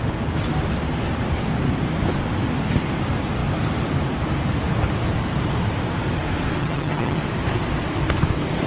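Wind buffeting the microphone: a steady, rumbling rush that swells and dips, with a few faint clicks.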